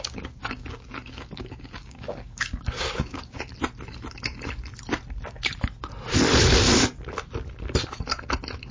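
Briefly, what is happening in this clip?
Close-miked chewing of spicy tteokbokki rice cakes, with many small wet mouth clicks.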